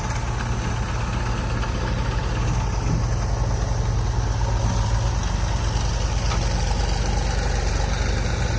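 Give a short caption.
Diesel engines running steadily: a Mahindra 555 DI tractor idling alongside a working JCB backhoe loader.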